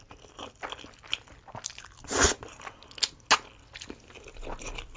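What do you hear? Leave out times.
A person eating instant stir-fried noodles close to the microphone.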